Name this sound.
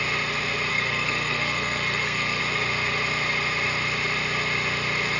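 aircraft engine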